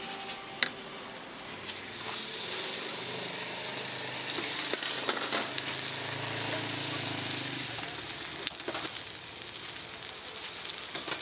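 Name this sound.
food sizzling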